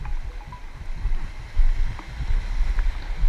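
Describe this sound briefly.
Wind buffeting the microphone in gusts over the steady rush of river water around a kayak, with a few sharp knocks or splashes.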